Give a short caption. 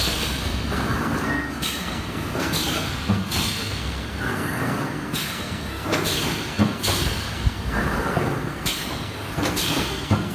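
Vertical EPS 3D panel wire mesh welding machine running.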